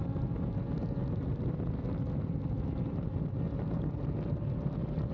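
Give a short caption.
Kawasaki ZX-10R's inline-four engine running steadily at high highway speed, its pitch rising and falling slightly with the throttle, under heavy wind rumble on the microphone.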